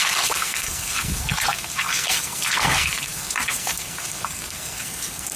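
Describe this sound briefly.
Shallow muddy floodwater splashing, sloshing and trickling in repeated bursts, with several louder splashes.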